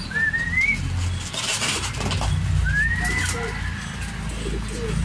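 Pigeons cooing, with two short rising squeaky calls, one about half a second in and one about three seconds in, and a few quick clicks near the end.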